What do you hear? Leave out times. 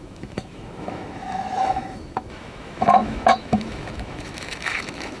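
Knife sawing through a crusty wholewheat sourdough loaf on a wooden board in repeated back-and-forth strokes, with a few sharper knocks.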